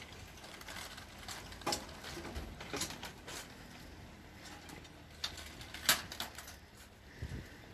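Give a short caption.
Metal shopping carts clanking and rattling.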